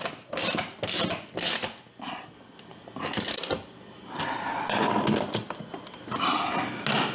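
Ratchet wrench clicking as a bolt is snugged down into a steel Sanus TV wall-mount bracket, with irregular metal clanks and a scrape of the bracket being handled.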